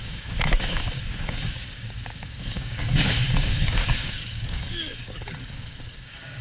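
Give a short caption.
Wild mouse roller coaster car running along its steel track, with a steady rumble and frequent knocks and rattles that come in louder surges.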